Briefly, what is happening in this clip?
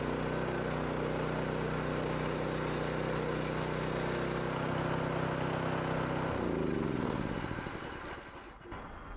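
Homemade bandsaw mill's 6.5-horsepower gas engine running steadily.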